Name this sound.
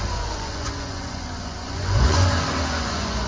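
car engine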